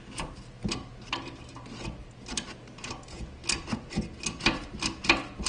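Hand ratchet clicking in short, uneven strokes, about two clicks a second, while it turns out a rusty exhaust manifold-to-pipe flange bolt, the nut held by a second wrench.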